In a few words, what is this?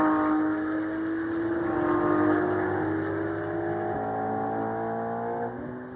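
sports car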